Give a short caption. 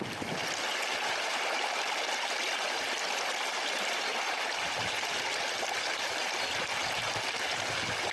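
A mountain stream running with a steady, even rush of water.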